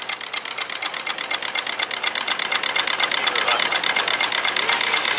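Quarter-scale Sawyer Massey steam traction engine running, its exhaust beating in a quick, even rhythm that grows steadily louder.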